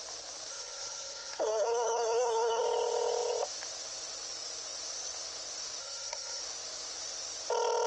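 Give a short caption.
Telephone ringback tone through a phone's speaker: the call rings through after the automated menu, three rings with steady line hiss between them, the last one cut short.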